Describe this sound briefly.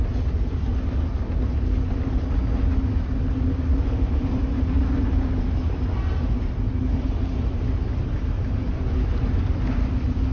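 A long freight train of covered box wagons rolling past: a steady low rumble of wheels on rail with a constant low drone and faint scattered clicks, unchanging throughout.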